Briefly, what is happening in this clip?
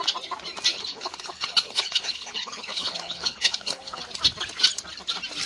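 A flock of chickens clucking while they feed.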